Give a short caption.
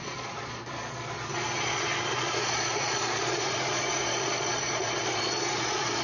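Band saw running with a carborundum (silicon carbide grit) blade grinding through a thick borosilicate glass beaker, a steady grinding noise over the motor's hum.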